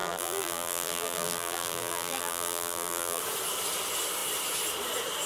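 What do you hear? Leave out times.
Steady hissing room noise of a busy dental technology lab, with faint voices and a few sharp clicks.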